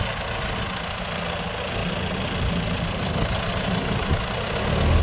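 John Deere 5080R tractor's diesel engine running steadily, its low rumble growing a little louder near the end.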